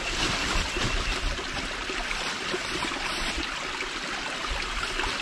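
Creek water trickling steadily at a beaver dam, an even rushing hiss, with a short knock just at the start.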